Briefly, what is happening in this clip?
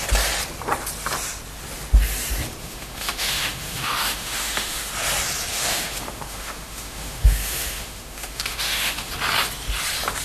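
Sheets of paper handled by cotton-gloved hands: short rustles and scrapes as pages are slid, turned over and laid down, with a few soft low thumps.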